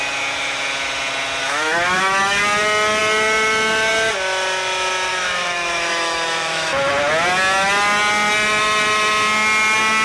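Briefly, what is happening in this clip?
188cc twin-cylinder racing scooter engine at full throttle on a dyno, revving through its CVT variator.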